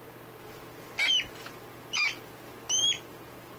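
A two-month-old pet rat giving three short, high-pitched squeaks, about a second apart.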